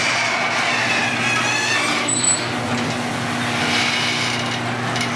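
Electric garage door opener running while the overhead door rises: a steady motor hum with the rattle of the door moving.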